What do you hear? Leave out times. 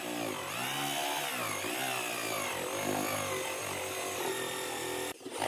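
A bandsaw cutting a thick wooden board with a steady motor hum. After a short break, a corded electric drill bores a hole in wood with a wide boring bit, its pitch rising and falling with the load. After another short break, an angle grinder fitted with a sanding disc sands the wood.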